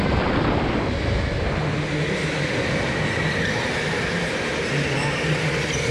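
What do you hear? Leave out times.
Go-kart heard from onboard while lapping.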